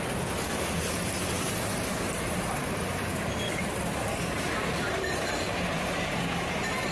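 Road traffic on a busy city street: vehicle engines running in a steady low rumble.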